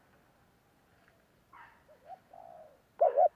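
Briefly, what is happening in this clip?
Spotted dove cooing.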